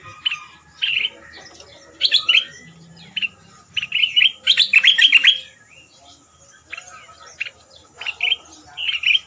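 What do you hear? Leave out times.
Caged stripe-throated bulbul, a trained decoy bird, singing.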